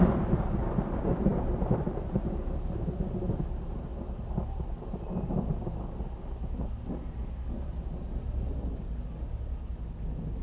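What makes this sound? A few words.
thunder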